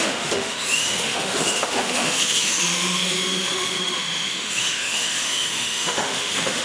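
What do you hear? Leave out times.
Electric R/C monster trucks racing flat out: a high motor-and-gear whine that rises and falls with the throttle over tyre noise, broken by a few sharp knocks as the trucks hit and land off the ramps.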